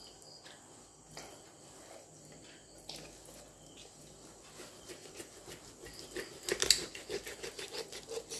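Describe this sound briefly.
Raw whole chicken being cut with a kitchen knife and pulled apart by hand on a wooden chopping board: soft, wet, sticky sounds of flesh and skin with sharp clicks now and then.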